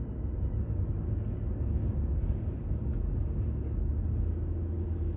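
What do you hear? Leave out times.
Car engine and road noise heard from inside the cabin while driving: a steady low rumble.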